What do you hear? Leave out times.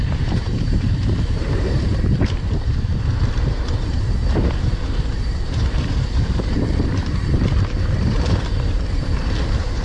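Mountain bike descending fast on a dirt trail: tyres rumbling over dirt and wind rushing over the microphone, with a few sharp knocks from the bike over bumps.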